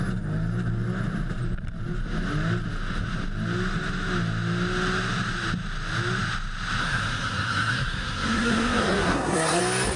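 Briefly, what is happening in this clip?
Turbocharged 2JZ straight-six in a swapped Mustang pulling hard through the gears. Its pitch climbs and drops back again and again at the shifts.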